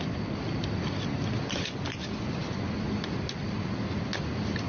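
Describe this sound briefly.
Scattered small clicks, taps and scrapes of a plastic switch-and-socket plate and its wires being handled while a screwdriver is held, as the wires are fitted to the terminals.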